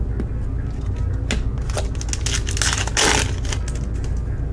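Wrapper of a Panini NBA Hoops trading-card pack crinkling and tearing open, loudest about three seconds in, after a few short clicks.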